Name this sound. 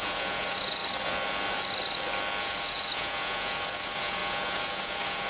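cricket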